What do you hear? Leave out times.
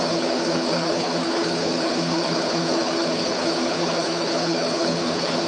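ATR 42's twin turboprop engines heard from inside the cockpit while the aircraft taxis: a steady drone with a low hum of propeller tones and a hiss on top.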